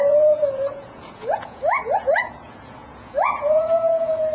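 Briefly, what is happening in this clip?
A white-handed (lar) gibbon calling in a series of hooting notes, each sweeping quickly up in pitch.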